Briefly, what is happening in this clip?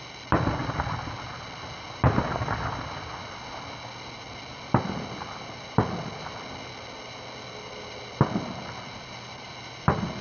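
Aerial fireworks shells bursting.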